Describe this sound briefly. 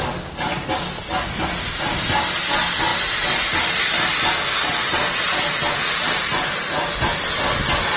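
Danish class F 0-6-0T steam tank locomotive No. 656 hissing steam steadily.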